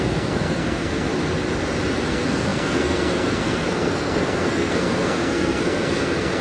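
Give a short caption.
EP09 electric locomotive hauling a rake of passenger coaches slowly past.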